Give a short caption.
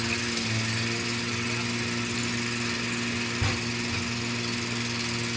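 Excavator's diesel engine running steadily and close by while the arm swings its grab.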